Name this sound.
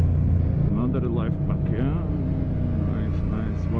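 motorcycle engine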